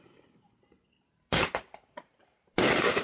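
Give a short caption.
Fireworks going off.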